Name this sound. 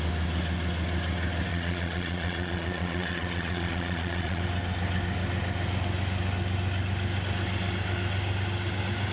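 diesel locomotive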